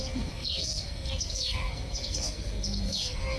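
A flock of small birds chirping busily: many short, high chirps that slide downward in pitch, several a second, over a low rumble.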